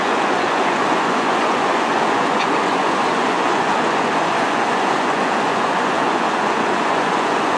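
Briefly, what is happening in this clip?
Steady rush of a fast-flowing river running high and swollen after heavy rain.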